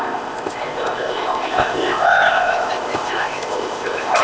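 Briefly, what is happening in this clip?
Voices shouting calls across an open football pitch during play.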